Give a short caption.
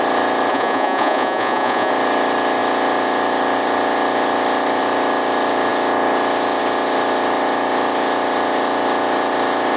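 Air compressor running steadily close by, with the hiss of a spray gun laying down primer.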